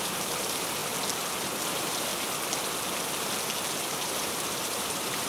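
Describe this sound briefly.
Steady rain: an even, unbroken hiss with fine patter of individual drops.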